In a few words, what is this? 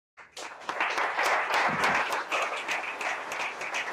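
applause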